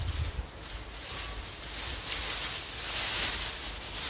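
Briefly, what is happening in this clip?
Thin plastic bin bag rustling and crinkling as it is shaken open and handled.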